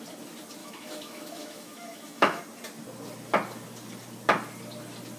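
Chef's knife slicing a banana against a wooden cutting board: a faint knock at the start, then three sharp knocks about a second apart as the blade hits the board. A low steady hum comes on about halfway through.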